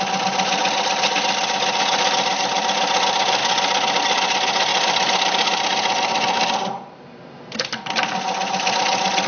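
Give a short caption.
Turning gouge cutting the face of a large basswood platter spinning on a wood lathe at about 475 RPM: a loud, rapid chattering cut over steady tones.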